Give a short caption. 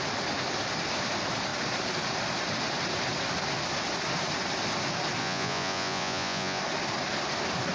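A steady rushing noise, even throughout, with a few faint isolated clicks.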